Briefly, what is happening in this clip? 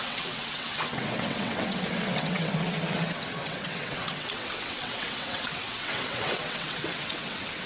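Food sizzling in hot oil in a pan, with scattered clicks of a cooking utensil.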